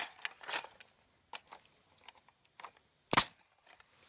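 Pneumatic nail gun firing once, a single sharp crack about three seconds in, driving a nail into a pressure-treated wooden fence board, after a few light knocks. The air pressure is too low for the job: right after the shot the builder goes to turn it up.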